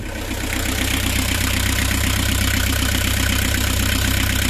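Nanni marine diesel engine running steadily with an even rhythmic clatter, running well as a healthy diesel should. It grows louder over the first second as the engine-room floor hatch is lifted open.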